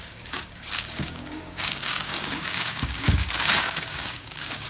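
Clear plastic bag crinkling and rustling as a sneaker wrapped in it is pulled out of its shoebox, with a dull thump a little past three seconds in, the loudest moment.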